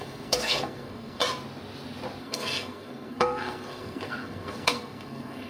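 Metal spatula scraping and stirring thick mashed banana flower around a metal wok, about five scrapes, while sugar is mixed in. A low frying sizzle runs underneath.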